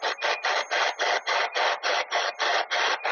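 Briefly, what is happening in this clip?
SB-11 Spirit Box sweeping through radio frequencies.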